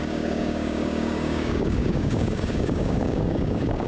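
DeWalt DXGNI20 four-stroke inverter generator running steadily. About one and a half seconds in, the electric fan it powers starts up and adds the rush of moving air. The generator's sound does not change under this light 110 W load.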